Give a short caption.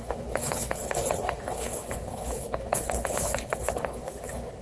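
Plastic cling wrap crinkling and crackling in a flurry of small clicks as wrapped brownies are pulled open.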